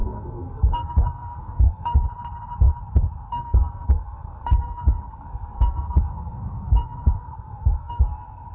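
Heartbeat sound, a low double thump (lub-dub) repeating about once a second, over a steady high hum that brightens slightly with each beat.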